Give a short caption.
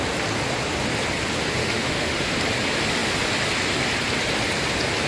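Steady rushing of a shallow river flowing over stones and gravel.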